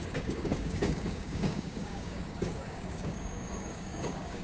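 A moving passenger train's wheels clattering irregularly over rail joints and points as it changes track, over a steady rumble of running gear. A faint high wheel squeal comes in for about a second past the middle.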